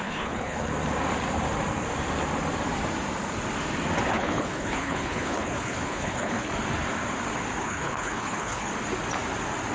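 Steady low outdoor rumble of distant engine noise, swelling slightly a second or two in and then easing.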